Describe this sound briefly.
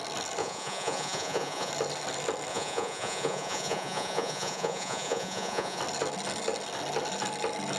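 Wooden treadle lathe running while a hand turning tool cuts a spinning wooden knob.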